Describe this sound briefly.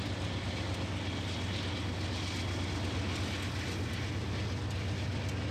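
Freight train rolling past: steady rumble of the cars and the hum of mid-train diesel locomotives.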